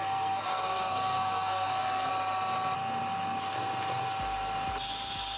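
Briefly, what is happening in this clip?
FS-1501 punched paper tape reader running, its drive motor giving a steady hum and high whine.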